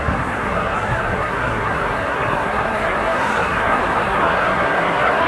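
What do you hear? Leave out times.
Distant ED4M electric multiple unit approaching on the track, a steady rolling rumble that slowly grows louder.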